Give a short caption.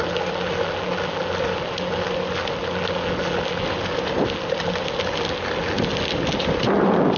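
Riding noise picked up by a camera carried on a moving bicycle: a steady hum from tyres and wind with a constant low tone, broken by frequent clicks and rattles over bumps.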